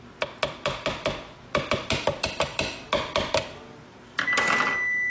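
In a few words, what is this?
microwave oven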